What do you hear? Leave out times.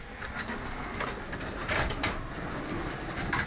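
Aluminium checker-plate drawer being pulled out on its heavy slides: a few sharp clicks and knocks from the drawer and its frame, with a light rolling, rustling slide noise between them.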